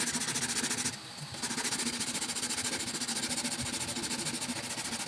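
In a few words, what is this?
sandpaper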